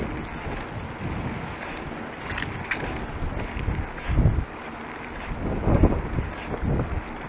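Wind buffeting the microphone of a handlebar-mounted camera on a moving bicycle, a low rumble with louder gusts about four and five and a half seconds in. A couple of sharp clicks about two and a half seconds in.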